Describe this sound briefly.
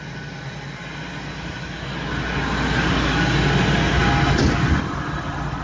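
Ford 5.4-litre V8 idling steadily.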